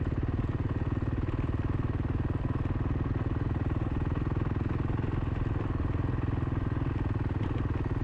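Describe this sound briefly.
Off-road motorcycle engine running continuously.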